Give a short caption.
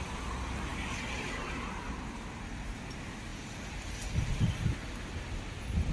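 Steady city road traffic: car and van engines and tyres passing on the street.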